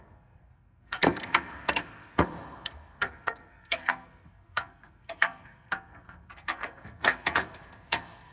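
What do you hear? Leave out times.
Metal hand tools, a ratchet with socket and extension, clicking and clinking against the exhaust bolts under a Mazda Miata as the header is unbolted from the downpipe. The clicks come in an irregular run of sharp strokes.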